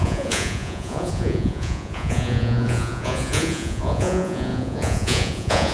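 Speech: voices talking indistinctly, with one drawn-out voiced sound a little past two seconds in.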